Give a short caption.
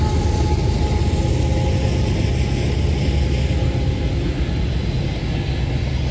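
Canadian Pacific freight train led by GE ES44AC diesel locomotive CP 8845 approaching a level crossing.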